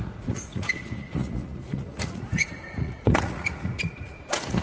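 Badminton rally: rackets strike the shuttlecock with sharp cracks roughly once a second, between short squeaks and thuds of players' shoes on the court mat.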